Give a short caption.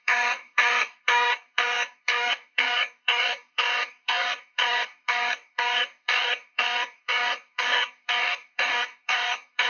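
Fire alarm horns sounding in march time after the pull station is pulled.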